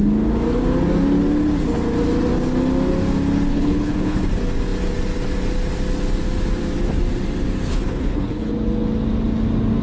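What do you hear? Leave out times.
BMW E92 M3's S65 V8 heard from inside the cabin, accelerating through the gears.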